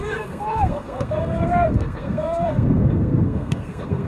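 Indistinct shouts and calls from players on a football pitch, several short raised voices in the first three seconds, over the rumble of wind on the microphone.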